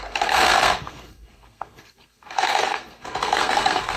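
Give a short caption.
Power cord being pulled off an upright vacuum cleaner's cord hooks.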